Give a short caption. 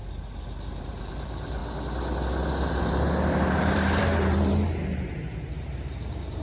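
Antique heavy trucks driving past one after another, each engine note swelling as it approaches and dropping in pitch as it goes by. There are three pass-bys.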